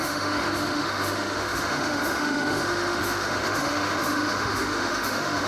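Electric ice cream maker's motor running with a steady hum, turning the paddle through the eggnog ice cream mix as it churns.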